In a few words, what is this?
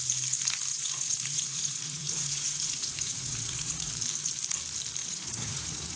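frying onions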